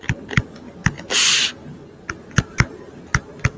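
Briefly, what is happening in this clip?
Stylus tapping and sliding on a tablet screen during handwriting.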